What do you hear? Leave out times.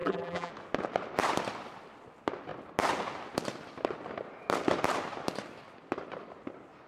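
Category 2 consumer fireworks going off in quick succession.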